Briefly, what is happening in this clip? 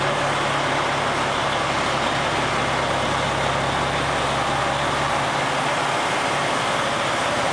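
Steady hiss of high-pressure water jets spraying from a touchless truck-wash arch onto a tanker truck, over the low running of the truck's engine as it creeps through the bay.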